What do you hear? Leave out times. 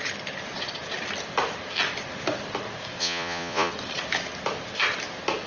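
Pages of a large glossy album photobook being flipped by hand: a string of short, irregular paper swishes and flaps.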